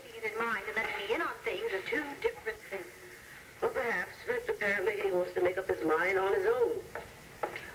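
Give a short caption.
Indistinct speech throughout, with no words clear enough to make out; the voices sit in a narrow middle range with little bass or treble.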